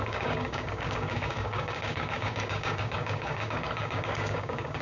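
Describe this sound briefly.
Wooden treadle spinning wheel running steadily as wool is spun into yarn: a continuous mechanical whir with dense, rapid ticking.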